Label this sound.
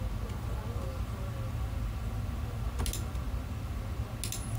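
computer mouse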